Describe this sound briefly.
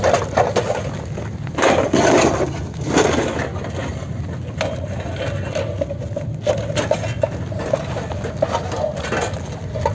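Objects being handled.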